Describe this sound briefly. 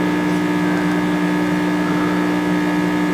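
Steady mains hum: a faint, even buzz with a few constant tones and no other sound.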